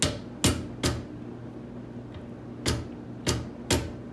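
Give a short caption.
Small rubber mallet tapping repeatedly on an ATV part.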